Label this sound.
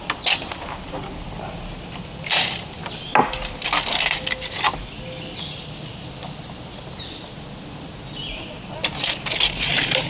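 cordless drill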